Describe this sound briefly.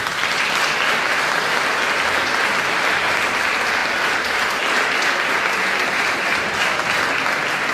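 The echo of a choir's final chord fades in a reverberant hall.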